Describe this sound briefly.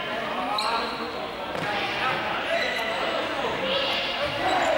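Players' voices calling out in an echoing sports hall, with the knocks of balls bouncing and being kicked on the floor.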